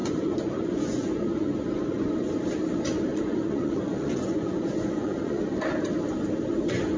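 A steady hum, with a few light clicks and knocks, the sharpest about five and a half seconds in.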